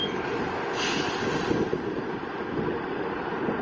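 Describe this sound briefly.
KAI CC206 diesel-electric locomotive passing slowly at close range: a steady engine and wheel rumble.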